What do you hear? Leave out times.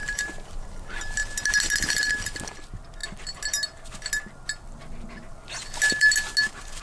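Small bell on a hunting beagle's collar jingling in repeated bursts as the dog moves about.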